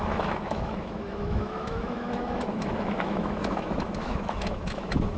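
An Engwe Engine Pro e-bike riding over a potholed gravel track: steady tyre rumble with scattered crunches and ticks of gravel under the tyres. A faint rising motor whine comes in about one and a half seconds in as the bike picks up speed.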